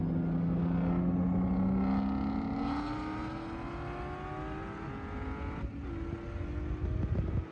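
Race cars at full throttle in a roll race, a C7 Corvette Z06 passing close by, its engine note climbing steadily in pitch as it accelerates.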